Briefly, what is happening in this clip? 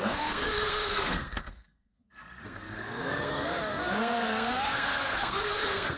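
FPV freestyle quadcopter's motors and propellers whining, pitch rising and falling with the throttle in two long bursts.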